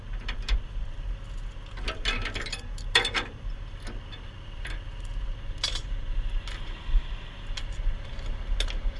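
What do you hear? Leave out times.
Steel tow chain clinking and rattling in irregular clusters as it is handled and hooked onto a truck's body, over a steady low rumble.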